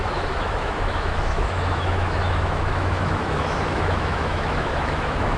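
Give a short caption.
River water flowing steadily over a shallow gravel bed, a constant rushing hiss.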